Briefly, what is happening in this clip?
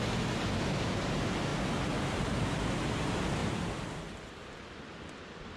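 Small waterfall on a rocky mountain stream, water pouring into a pool.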